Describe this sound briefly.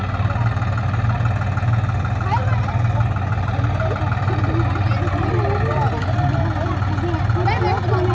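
A John Deere tractor's diesel engine idling steadily, with a crowd of people talking in the background.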